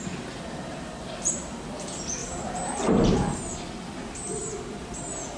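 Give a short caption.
Spiderhunter chirping.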